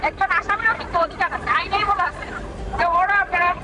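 A person talking, with short pauses, over a steady low background rumble.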